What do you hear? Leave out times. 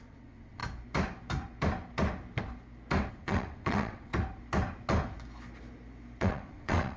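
Meat cleaver chopping repeatedly into the husk of a young coconut on a cutting board.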